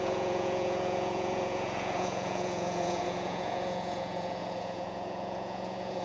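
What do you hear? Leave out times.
Petrol walk-behind rotary lawn mower engine running steadily, easing somewhat quieter over the stretch.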